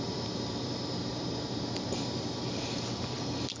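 Steady fan-like background hum, with a faint click about two seconds in and a sharper click near the end: fly-tying scissors snipping off the excess partridge feather stem behind the bead.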